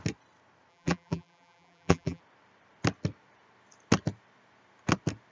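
Computer mouse button clicked six times, about once a second, each click a quick press-and-release pair.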